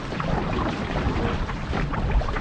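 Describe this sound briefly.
Water rushing and splashing along the hull of a two-person marathon racing canoe as both paddlers stroke hard, with a low rumble of wind on the microphone.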